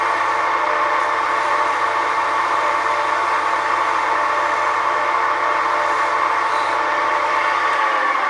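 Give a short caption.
Record CL1 wood lathe running steadily, a whine of several pitched tones, while a parting tool cuts into the spinning teak stock.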